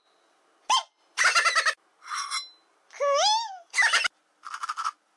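A man's voice making a string of short comic noises and squeals, one swooping up and back down in pitch about three seconds in.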